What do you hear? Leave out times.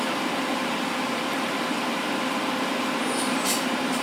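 Steady electric fan hum in a metal shop.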